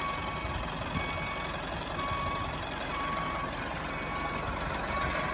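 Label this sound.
tractor engine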